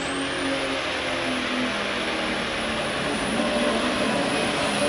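Pro stock pulling tractor's turbocharged diesel engine at full power under the load of the weight sled, with a high turbocharger whine that climbs over the first half second and then holds steady.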